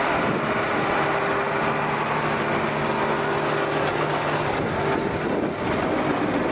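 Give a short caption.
Tractor engine running steadily as it pulls a peanut digger-inverter through the rows, with the rattle of the digger lifting and turning the vines.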